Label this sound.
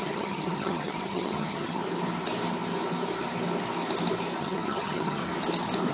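computer keyboard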